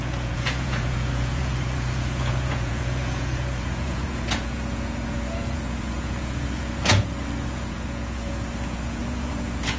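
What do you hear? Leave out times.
Old Caterpillar hydraulic excavator's diesel engine running steadily under load while digging mud, with a steady whine over the engine and a few sharp knocks from the working arm and bucket.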